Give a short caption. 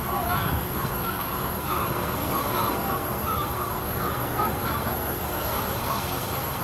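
A flock of birds calling continuously and faintly: many short overlapping calls.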